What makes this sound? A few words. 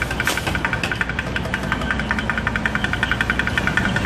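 engine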